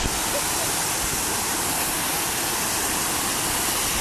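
Small waterfall rushing steadily as water pours over a wide rock ledge into a pool. A few brief low thumps right at the start.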